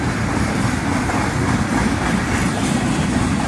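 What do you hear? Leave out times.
A CN freight train of empty centerbeam flatcars rolling past at a steady speed. Its wheels make a continuous rolling rumble on the rails.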